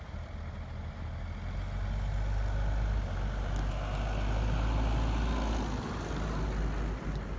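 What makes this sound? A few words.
tractor engine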